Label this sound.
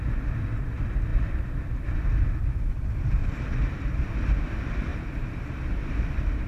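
wind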